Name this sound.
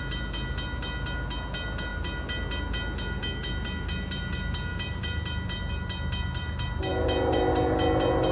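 crossing bell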